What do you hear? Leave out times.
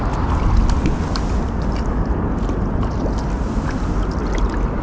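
Steady low rumble of wind on an action camera's microphone worn on the body, with a few light clicks and rustles of handling.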